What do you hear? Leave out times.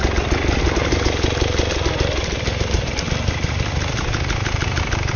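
Two-stroke dirt bike engine running at steady low revs with an even, rapid pulse.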